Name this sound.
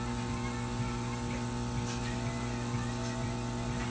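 air pump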